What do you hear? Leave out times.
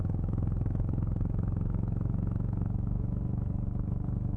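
Motorcycle engine running steadily while riding at cruising speed.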